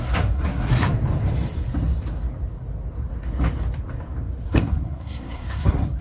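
Hands pressing and patting loose compost flat in a polystyrene seed tray, firming it over freshly sown seeds: soft rubbing with several light knocks spread through.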